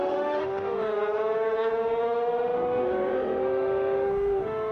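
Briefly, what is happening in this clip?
BMW M6 coupe's V10 with an Eisenmann race exhaust launching at full throttle from a standstill, its pitch climbing hard and dropping back at each upshift as it pulls away.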